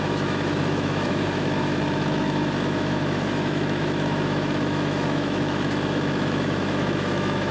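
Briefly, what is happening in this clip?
An engine running steadily at an even speed, with no change in pitch or load.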